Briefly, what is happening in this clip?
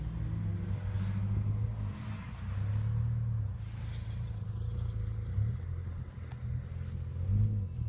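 Turbocharged Mitsubishi Airtrek engine at a distance, its note rising and falling as the car accelerates and lifts through the coned course, with low wind rumble on the microphone.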